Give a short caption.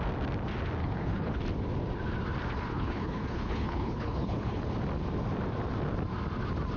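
Rental kart's engine running hard, heard from the driver's seat, its pitch falling and rising with speed through the corners.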